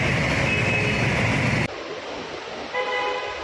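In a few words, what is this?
motorcycle traffic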